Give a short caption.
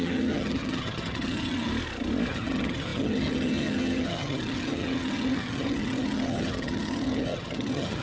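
KTM 300 XC two-stroke single-cylinder dirt bike engine being ridden over rough trail, its revs rising and falling constantly as the throttle is worked.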